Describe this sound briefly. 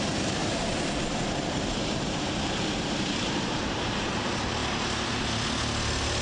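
Engines of several racing rental karts running at race speed as they lap past, a continuous mixed drone whose pitch shifts as the karts pass and accelerate out of the corners.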